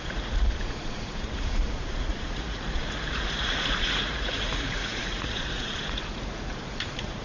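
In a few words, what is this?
fishing reel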